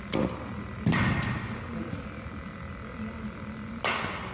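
Three sharp impacts of baseball batting practice, the loudest about half a second in, each trailing an echo off the large indoor hall.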